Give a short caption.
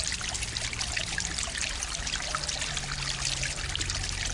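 Small forest stream flowing, a steady babbling trickle with fine splashy detail.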